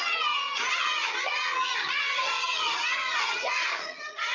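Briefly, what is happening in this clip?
A crowd of young children shouting and cheering together in a classroom, many high voices overlapping without a break.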